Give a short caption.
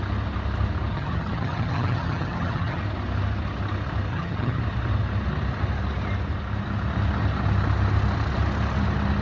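Scania 164L's V8 diesel engine running at low revs as the tractor unit rolls slowly past, its deep note swelling and easing.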